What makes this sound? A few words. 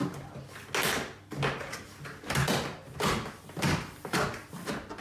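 bucket lid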